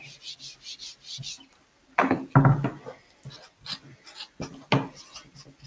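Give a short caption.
Dry-erase marker writing on a small handheld whiteboard: short irregular scratchy strokes.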